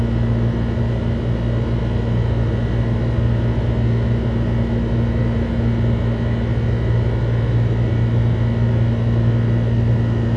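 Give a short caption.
Steady low mechanical hum, unchanging, with faint steady higher tones above it.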